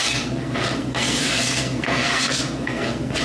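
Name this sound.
spoon stirring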